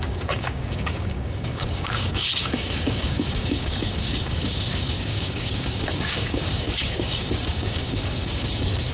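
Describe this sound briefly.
Sandpaper rubbing back and forth across a plastic headlight lens in steady scratchy strokes.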